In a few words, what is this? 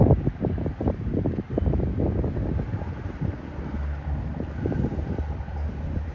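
wind noise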